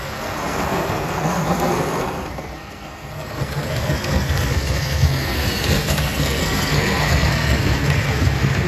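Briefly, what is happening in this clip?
00 gauge model trains running on the layout: a steady rumble of small electric motors and metal wheels on the rails.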